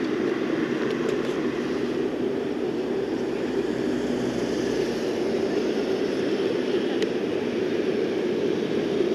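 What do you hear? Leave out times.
A Melbourne D1-class (Siemens Combino) tram running along its street tracks amid steady city road traffic, which grows slowly louder.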